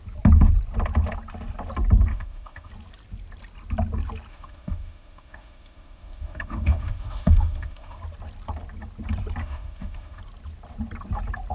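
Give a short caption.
Kayak paddling on choppy water: paddle strokes splashing and water slapping against the hull in irregular bursts.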